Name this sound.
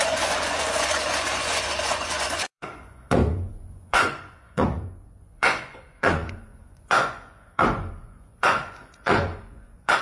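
hammer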